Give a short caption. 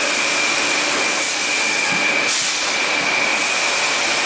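A 6-litre PET bottle filling and packing line running.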